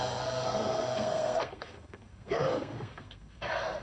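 An alarm clock bell rings for about a second and a half, then cuts off abruptly as if switched off. A short sound with a falling pitch and a brief breathy burst follow.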